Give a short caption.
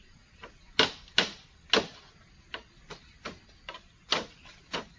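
Machete striking and chopping at debris on a split-bamboo platform floor.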